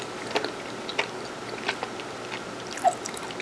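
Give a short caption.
Close-miked mouth chewing a Hershey's Caramel Kiss: quiet, irregular mouth clicks and smacks, a few louder ones scattered through, over a faint steady hum.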